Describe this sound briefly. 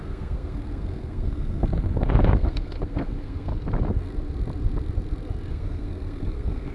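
Wind buffeting the microphone of a handlebar camera on a moving bicycle, a steady low rumble with the tyre rolling on asphalt.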